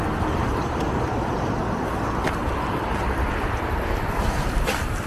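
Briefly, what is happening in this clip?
Outdoor city ambience: a steady low rumble with a few faint ticks.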